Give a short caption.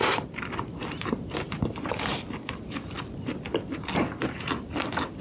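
Close-miked eating of spicy sauced shrimp: biting, crunching and chewing, with sharp clicks and crackles of shell.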